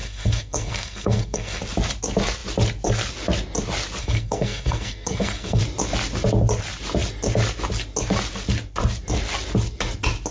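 Hands kneading and squeezing raw ground beef mixed with soaked bread in a stainless steel bowl: a fast, irregular run of short squelching sounds as the mixture is worked until even.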